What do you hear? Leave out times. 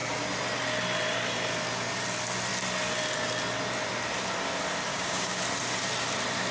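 Shark Rotator upright vacuum cleaner running on carpet.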